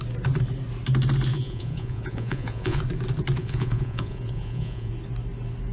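Typing on a computer keyboard: a run of quick key clicks with two louder strokes, one about halfway and one near the end, over a low steady hum.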